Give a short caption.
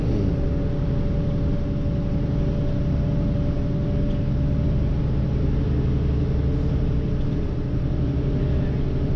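Inside a moving city bus: a steady low engine drone with road and tyre rumble, holding an even level throughout.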